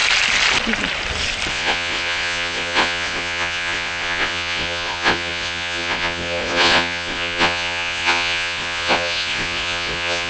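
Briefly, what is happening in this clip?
Chicken drumsticks sizzling and crackling in hot fat in a wide pan over a wood fire.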